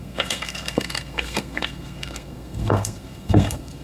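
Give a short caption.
Knife chopping on a wooden cutting board.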